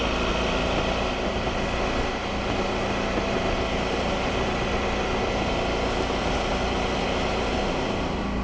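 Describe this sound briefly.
Motorcycle engine running steadily under way, mixed with dense wind and road noise.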